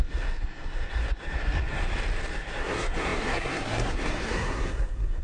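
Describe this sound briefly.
Two tractors pass close by one after the other, each engine swelling as it nears and fading as it goes.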